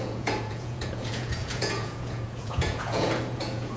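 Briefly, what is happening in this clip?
Dairy barn background: a steady low hum with faint, irregular clicks and clinks scattered through it.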